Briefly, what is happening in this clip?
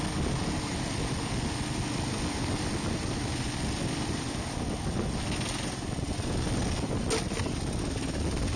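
Kawasaki KLR650 single-cylinder four-stroke engine running as the motorcycle is ridden.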